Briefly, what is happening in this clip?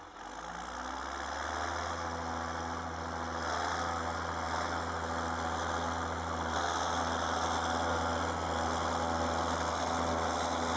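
Tractor diesel engine pulling a plough through the soil, growing louder as it approaches.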